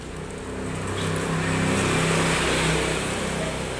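An engine passing by, growing louder to a peak about two to three seconds in, then easing off.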